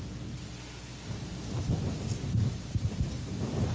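Low rumbling handling noise with a few soft thumps between two and a half and three seconds in, as the priest's hands work on the missal and the altar near his clip-on microphone.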